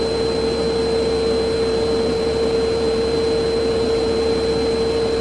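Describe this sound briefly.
Vacuum cleaner running steadily: a constant rush of air at an even level, with a steady hum and a fainter high whistle over it.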